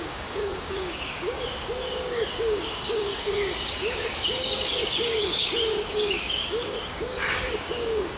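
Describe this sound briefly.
Several songbirds singing in short, high phrases throughout.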